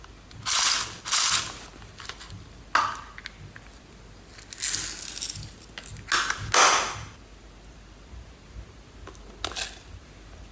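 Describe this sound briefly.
A small metal fork scraping and picking powder eyeshadow out of a plastic compact palette.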